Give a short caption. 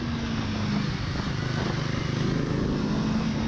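Motorcycle engine being ridden, its pitch rising and falling over and over as the throttle is opened and closed, with a few quick drops in revs along the way.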